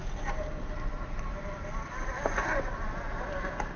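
Brushless motor and drivetrain of a Furitek Fury Wagon 1/18-scale RC rock crawler whining steadily as it drives, the pitch wavering a little with the throttle, with a few short clicks.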